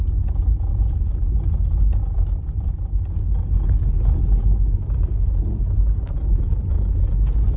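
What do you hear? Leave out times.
Steady low rumble of a car rolling slowly over an unpaved gravel road, heard from inside the cabin, with faint scattered ticks from the tyres on the gravel.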